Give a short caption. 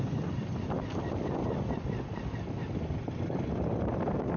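Wind rushing over a phone microphone on a moving motorcycle, with the bike's engine running underneath.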